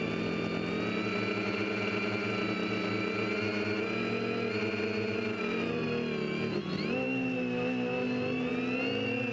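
Quadcopter's four Tiger MT2216-9 1100kv brushless motors spinning APC 9x4.7 propellers, heard from the onboard camera: a steady multi-tone whine whose pitch slides up and down with the throttle. About six and a half seconds in it briefly dips and swoops back up.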